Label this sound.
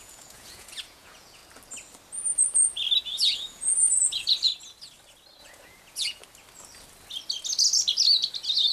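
songbird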